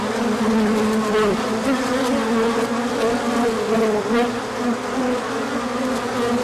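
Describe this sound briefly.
Many honey bees buzzing in flight together: a steady drone that wavers slightly in pitch and loudness.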